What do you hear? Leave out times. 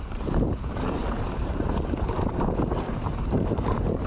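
Mountain bike descending a dry, dusty dirt trail: a continuous clatter and rattle of the bike and tyres over rough ground, with wind rushing on the microphone.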